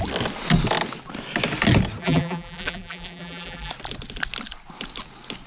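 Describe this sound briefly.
Thumps and knocks on a fishing kayak as a just-landed largemouth bass is lifted aboard and handled.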